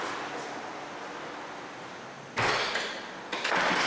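A glass-panelled back door being opened and shut: low background noise, then a sudden knock about two and a half seconds in and a louder bang near the end.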